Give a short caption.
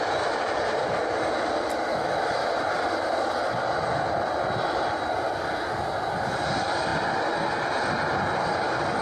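Jet engines of a Boeing 767-300ER idling as the airliner taxis past, a steady engine noise that slowly grows louder.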